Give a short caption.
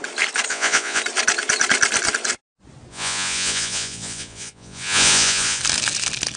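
Hands kneading and squeezing crunchy textured slime, giving dense crackling and popping, in several short clips that cut abruptly one to the next.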